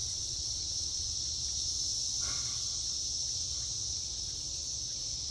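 A chorus of cicadas: one steady high-pitched buzzing drone that does not change, over a low steady rumble.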